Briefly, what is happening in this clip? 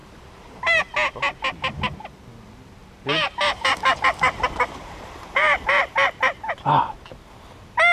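A hand-blown waterfowl call sounded in runs of short, clean, rising-and-falling notes.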